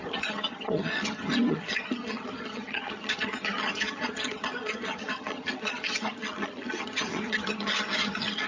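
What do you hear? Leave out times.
Wooden chopsticks clicking and scraping against a glazed ceramic bowl of rice, with close-up eating and chewing sounds: many small irregular clicks throughout, over a faint steady hum.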